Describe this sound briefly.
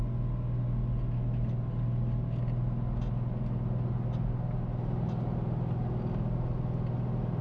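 Caterpillar 3208 V8 diesel of a White 4-225 four-wheel-drive tractor running steadily under load while pulling a disc harrow through corn stubble, heard from inside the cab. A deep, even drone is carried throughout, with a thin steady whine above it.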